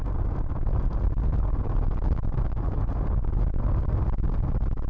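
Steady low rumble of a car driving at speed, engine and tyre noise heard through a dashcam's microphone inside the car.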